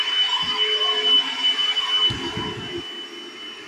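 Bissell SpotClean portable carpet cleaner's motor running steadily with a high whine over a rushing hiss. A few dull bumps come about two and a half seconds in.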